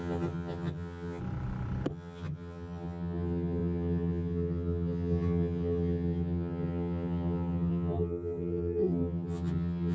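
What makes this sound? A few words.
boat motor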